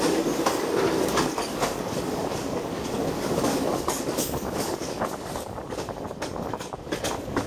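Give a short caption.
Express passenger train running at speed, heard from a coach door: a steady rumble of the wheels with rapid clicks and clatter over the track.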